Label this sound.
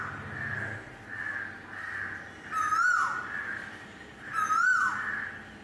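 koel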